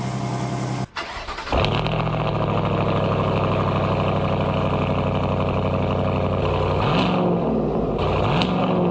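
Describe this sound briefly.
Truck exhaust clips cut one after another.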